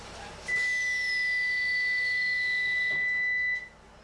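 Docklands Light Railway train's door-closing warning tone: one steady high-pitched beep about three seconds long, starting just under a second in and cutting off sharply, with a fainter tone gliding downward above it.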